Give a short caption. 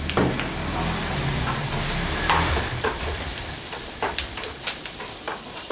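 Diced smoked beef, onion and carrot sizzling in margarine in a frying pan, stirred with a spatula.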